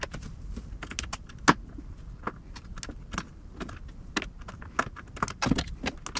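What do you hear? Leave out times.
Light, irregular metallic clicks and taps of a hex wrench working a small screw and being re-seated on it, as the transport screws that lock a 3D printer's bed are backed out.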